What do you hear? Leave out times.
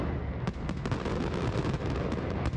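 Pirotecnia Martí aerial firework shells bursting in a dense, continuous barrage, the booms overlapping with no break.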